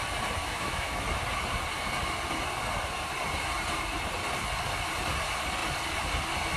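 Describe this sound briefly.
Motorcycle running at steady road speed, its engine and road noise under heavy wind rumble on the microphone.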